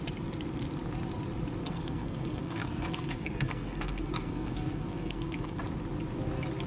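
Whole crappies frying in a skillet of hot oil with garlic cloves: steady sizzling with frequent sharp crackles and pops from the oil.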